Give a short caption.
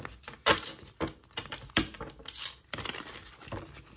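A tarot deck shuffled by hand.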